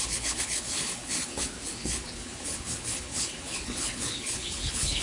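Flat paintbrush scrubbing acrylic paint onto a canvas: a quick, irregular run of short, faint scratchy strokes.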